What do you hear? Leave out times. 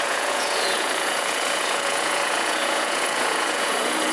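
Hypervolt percussion massage gun running steadily with a low, even motor hum while its head is pressed against a leg around the kneecap.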